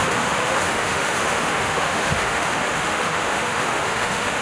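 Steady, even hiss of water, unchanging throughout.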